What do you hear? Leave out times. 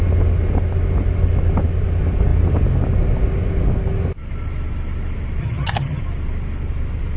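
Ride noise from a passenger jeepney: its engine running with road and wind noise, a steady low rumble.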